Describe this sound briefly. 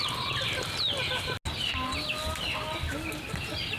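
Chickens clucking on and off, with many short high cheeps throughout.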